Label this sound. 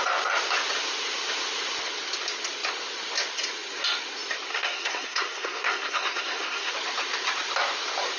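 screwdriving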